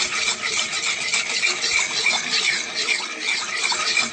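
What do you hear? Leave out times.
Wooden spoon stirring granulated sugar and water in a nonstick pot. The undissolved sugar grains grate against the pot bottom in a continuous rapid scraping and rasping.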